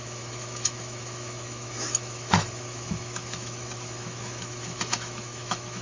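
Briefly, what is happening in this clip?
Irregular light clicks and taps of metal Holley 4000 carburetor parts being handled and worked into place as a part is reseated. A steady low background hum runs beneath.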